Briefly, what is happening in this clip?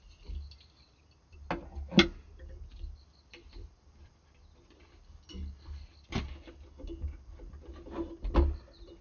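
Small metal camping cookware and a gas-canister stove being handled and set out on a wooden table: an irregular series of clinks, knocks and light rattles.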